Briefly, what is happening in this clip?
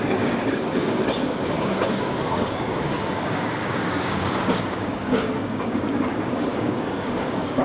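Hong Kong double-decker electric tram running on the street rails close by, a steady rumble of steel wheels on the track with several sharp clicks.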